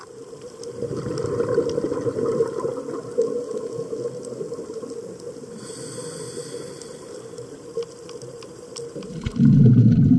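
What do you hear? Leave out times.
Underwater sound picked up through a dive camera's housing: a scuba diver's exhaled bubbles rushing and gurgling over a steady low hum.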